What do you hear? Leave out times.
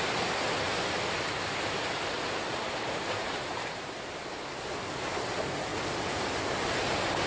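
Small ocean waves breaking and washing up a sandy beach between rocks.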